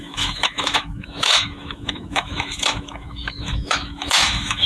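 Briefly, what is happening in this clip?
Plastic clicks and knocks of a toy AK-47 rifle being handled as a scope is fitted and snapped onto its top rail: a string of short sharp clicks.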